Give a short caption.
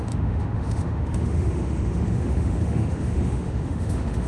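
Wood fire burning in a homemade rocket stove, crackling and snapping.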